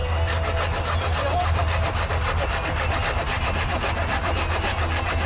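Hand pruning saw cutting through a thin green wood pole in quick, even back-and-forth strokes, several a second. It starts about half a second in and stops just before the end.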